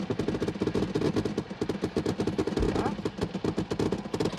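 Fireworks firing in rapid succession: a dense run of quick crackling reports, with one deep boom about two and a half seconds in.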